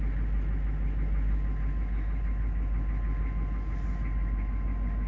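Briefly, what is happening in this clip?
Old dump truck's engine idling steadily, heard from inside the cab.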